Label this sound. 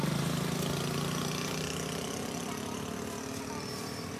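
engine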